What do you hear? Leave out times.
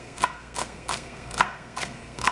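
Knife chopping celery on a plastic cutting board.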